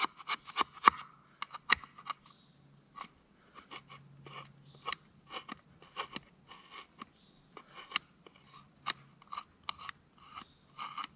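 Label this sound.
knife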